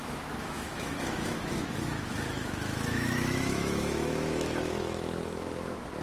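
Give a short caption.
Busy city road traffic.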